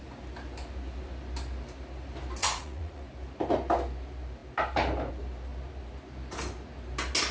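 Sharp plastic clacks and knocks as parts of a CNY portable computerized embroidery machine are handled and fitted by hand, about half a dozen from about two and a half seconds in, over a steady low hum.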